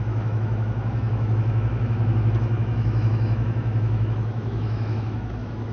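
Cotton candy vending machine running with a steady low hum that flutters rapidly.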